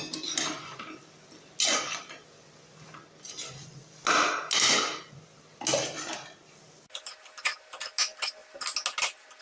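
Metal spoon knocking and scraping against the sides of a pressure cooker while chunks of ridge gourd are stirred into thick masala. The strikes come irregularly at first, then turn into a quick run of light clicks over the last three seconds.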